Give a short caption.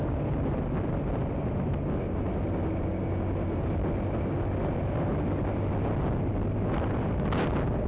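Motorcycle cruising at about 80 km/h: loud, steady wind rumble on the microphone over the engine's low hum.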